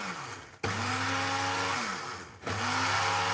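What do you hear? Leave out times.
Small personal smoothie blender run in short pulses grinding dry hazelnut flour finer.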